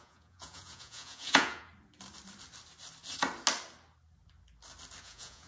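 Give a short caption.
Chef's knife slicing an onion on a wooden cutting board: five sharp knocks of the blade striking the board, with crisp cutting and scraping sounds between them.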